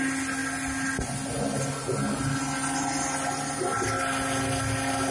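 CNC router spindle running steadily with a constant hum while its bit engraves lettering into a marble slab; the grinding of the cut grows louder about three and a half seconds in. A single sharp click about half a second in.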